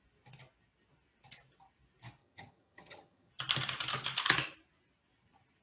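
Typing on a computer keyboard: a few separate keystrokes, then a quick run of typing lasting about a second, a little past halfway through.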